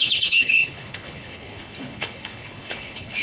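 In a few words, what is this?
canary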